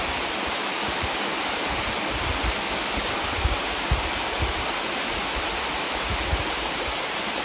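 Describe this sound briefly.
Tall waterfall cascading over rock into its pool.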